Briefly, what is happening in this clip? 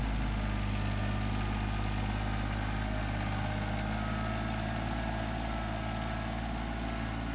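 TYM T25 compact tractor's diesel engine running steadily while the front loader pushes dirt, with a few short knocks from the bucket and loader.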